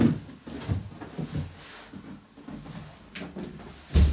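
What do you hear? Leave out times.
Cardboard box being lifted and slid up off a computer case packed in styrofoam end caps: irregular scraping and rubbing of cardboard and foam.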